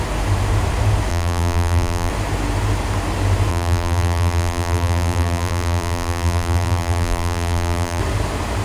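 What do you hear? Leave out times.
Steady background room noise.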